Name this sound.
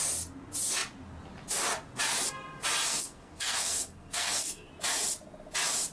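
airbrush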